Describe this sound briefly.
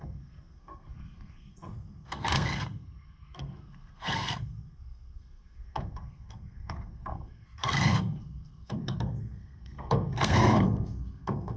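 Irregular knocks and clunks from parts being handled.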